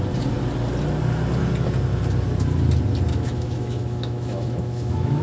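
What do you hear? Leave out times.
People eating by hand at a table: faint scattered clicks and smacks of chewing and food handling over a steady low hum.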